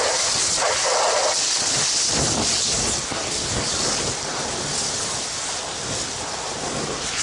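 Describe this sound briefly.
Fire hose nozzle spraying a jet of water onto burning wood.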